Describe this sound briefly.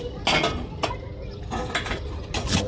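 Steel flat bar clinking and knocking against a steel angle-iron bending jig and its pins as it is set in place: a few separate sharp metallic knocks.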